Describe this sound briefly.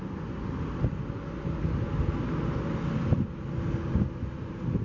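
Wind rumbling on a handheld camera's microphone while walking, with the hum of vehicle engines underneath and many small knocks from handling and steps.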